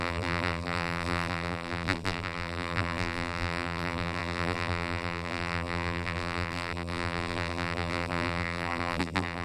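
NYC Subway R160B subway car running, heard from inside the car: a steady rushing rumble of the moving train, with a couple of sharp clacks, about two seconds in and again near the end.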